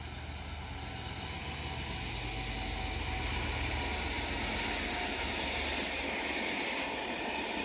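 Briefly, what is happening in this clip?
Class 66 diesel freight locomotive (EMD two-stroke V12) approaching and passing.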